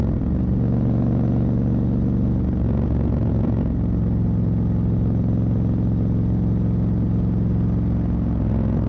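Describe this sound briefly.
Triumph Scrambler 1200 XC's 1200 cc parallel-twin engine from the rider's seat. It runs steadily at cruising revs.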